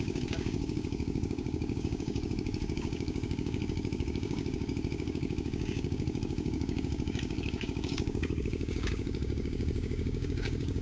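An engine running steadily with an even, rapid beat, with a few short sharp clicks over it in the second half.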